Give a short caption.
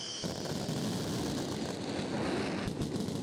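Fireworks.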